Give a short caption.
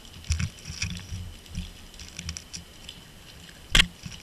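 Sound from an underwater camera housing on the seabed: scattered small knocks, clicks and rattles as water and the rig shift, over a faint steady high hiss.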